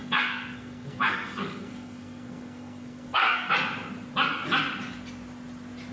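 A puppy barking in play: about seven short barks in small groups, a few near the start and a quicker run of four around the middle.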